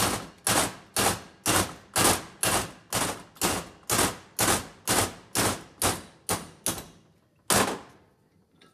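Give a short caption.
Ball-pein hammer striking a steel drift, driving a valve guide out of a classic Mini's cast-iron A-series cylinder head.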